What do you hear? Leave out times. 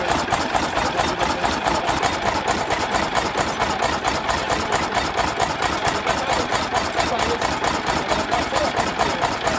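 Deutz single-cylinder stationary diesel engine running steadily, with an even, rapid beat that holds the same speed throughout.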